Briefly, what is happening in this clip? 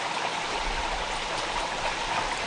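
Shallow forest stream running over rocks: a steady rush of water.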